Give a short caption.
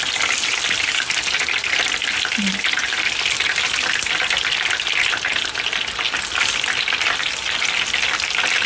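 Breaded shrimp deep-frying in oil heated to 180 °C, a dense, steady crackling sizzle.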